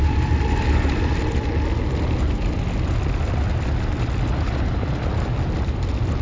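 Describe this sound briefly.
Wind buffeting the microphone of a handlebar-mounted action camera as a road bike rolls along at speed: a loud, steady, low rushing noise.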